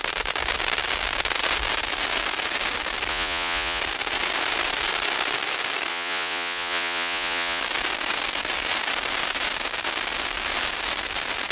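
Gaoo F25 Crackling volcano fountain burning with a dense, steady crackle of countless tiny pops over a hiss: really fierce crackling.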